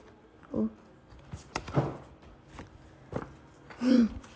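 Pokémon trading cards being handled and slid against one another: scattered soft flicks and rustles, with a brief voice sound about a second in and another near the end.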